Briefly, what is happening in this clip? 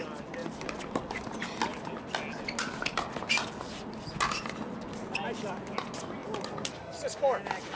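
Pickleball paddles hitting a plastic pickleball in a rally.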